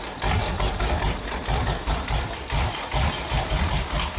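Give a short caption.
Harley-Davidson Ironhead 1000 Sportster's air-cooled V-twin idling with an uneven, loping beat, freshly started.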